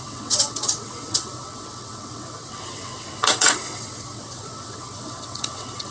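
Small brass padlock parts being handled on a desk: light metallic clicks and taps, with a louder clatter about three and a half seconds in as pieces are set down, and a few soft clicks near the end.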